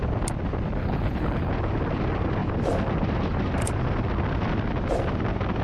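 Heavy wind rush on the microphone of a motorcycle riding at speed, covering the engine. A few sharp clicks cut through it, the loudest about two and a half seconds in and again about five seconds in.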